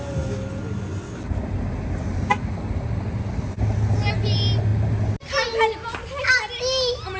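Children's voices, then a steady low vehicle engine hum for a few seconds. After a cut about five seconds in comes the repeated high peeping of baby chicks in a brooder tub, with children talking over it.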